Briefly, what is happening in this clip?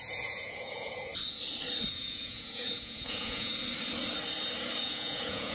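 Skil 40-volt cordless leaf blower running, a continuous rush of air with a steady hum underneath.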